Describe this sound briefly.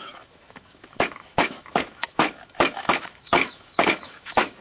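Knife and cleaver strokes knocking on thick wooden chopping blocks as tomatoes are sliced and pork is chopped.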